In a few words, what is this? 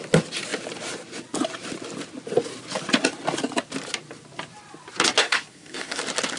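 cardboard box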